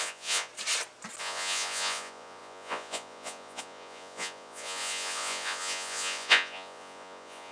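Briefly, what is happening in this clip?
Silicone spatula stirring and scraping brown sugar and melting margarine around a nonstick pan in quick, irregular strokes.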